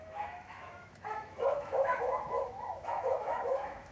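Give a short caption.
Dogs barking and yipping in short, repeated bursts.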